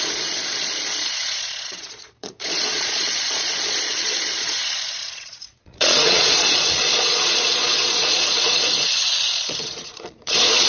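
ACDelco cordless electric ratchet running, spinning out the small bolts of a wheel-well splash guard. It runs in stretches of about three to four seconds, with brief pauses about 2, 5.7 and 10 seconds in.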